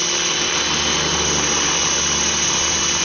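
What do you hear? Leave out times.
Align T-Rex 500 electric RC helicopter in flight, heard from a camera mounted on the helicopter itself: a steady high whine from the motor and drive gears over the rotor noise, holding level throughout.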